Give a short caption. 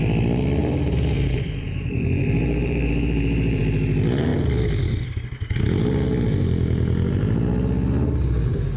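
2004 Subaru Impreza WRX STI's turbocharged 2.5-litre flat-four engine running, its note rising and falling as it is revved, breaking off abruptly a few times.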